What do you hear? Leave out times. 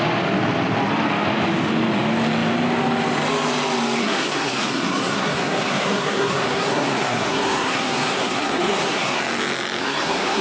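A pack of dirt-track race cars running together, several engines at high revs blending into a loud, continuous roar whose pitches waver up and down as the cars go through the turns.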